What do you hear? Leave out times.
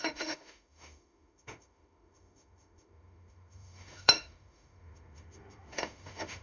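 Metal parts clinking and knocking together in a handful of separate sharp clinks.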